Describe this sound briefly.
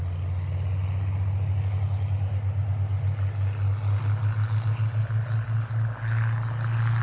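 Spitfire and Hurricane V12 piston aero engines at high power as the fighters take off and fly past, a deep steady drone.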